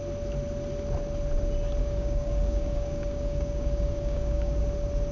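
Car driving at low speed: a steady low rumble of engine and tyres, with a constant high-pitched whine.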